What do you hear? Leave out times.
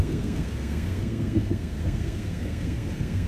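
Y62 Nissan Patrol pushing through a deep river crossing: a heavy, uneven rumble of the engine and water surging around the vehicle.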